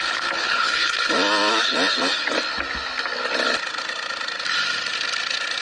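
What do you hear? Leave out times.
Motocross dirt bike engine heard from the bike as it is ridden off-road, the revs rising and falling over and over with throttle and gear changes.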